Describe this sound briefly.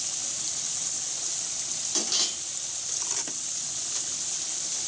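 Hot oil sizzling steadily as chunks of food deep-fry in a frying pan.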